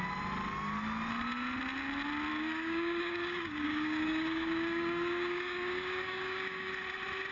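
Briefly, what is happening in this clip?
Sport motorcycle engine heard close to its carbon-fibre slip-on exhaust while ridden at speed, its note falling and rising in long sweeps as the throttle is closed into corners and opened out of them, with wind rush over it.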